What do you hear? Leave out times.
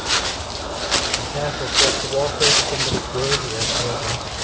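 Footsteps on a path littered with dry leaves and twigs: irregular rustling, crackling steps. Faint voices can be heard now and then.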